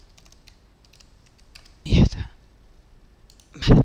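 Computer keyboard and mouse clicks during a web login, light scattered key clicks. Two brief, much louder sounds come about two seconds in and again at the very end.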